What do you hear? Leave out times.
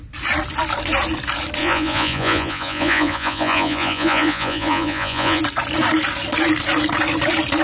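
Milk squirting into a pail as a cow is milked by hand.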